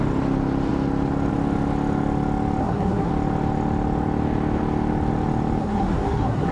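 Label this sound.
motorcycle engine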